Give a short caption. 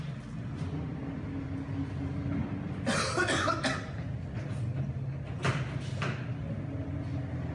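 Steady low drone of racing car engines heard inside a pit garage, with a few sharp knocks and clatters scattered through it.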